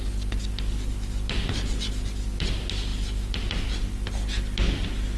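Chalk writing on a chalkboard: a string of sharp, irregular taps and short scratches as the letters are formed, over a steady low hum.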